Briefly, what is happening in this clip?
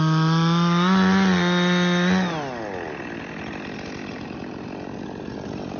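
Stihl two-stroke chainsaw cutting through a large log. After two quick revs it drops to a quieter running sound.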